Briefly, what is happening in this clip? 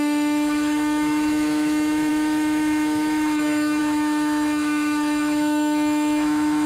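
Radio-controlled model airplane's motor and propeller, picked up by a camera on board.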